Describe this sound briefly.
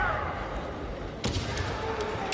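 Sharp cracks and thuds of bamboo shinai strikes and stamping feet on a wooden gym floor, echoing in a large hall.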